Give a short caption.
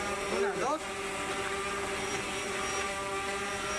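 Steady droning hum of a running motor, many even tones held at one pitch.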